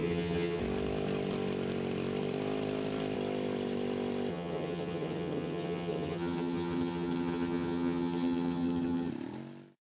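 Small piston engine of the Spoonbill SP-80 UAV running just after starting, driving its propeller. Its pitch dips briefly under half a second in, then holds steady. The sound cuts off suddenly about nine and a half seconds in.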